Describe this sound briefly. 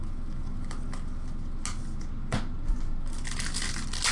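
Upper Deck hockey card packs and cards being handled: foil wrappers crinkling and tearing and cards sliding against each other, in short scattered rustles.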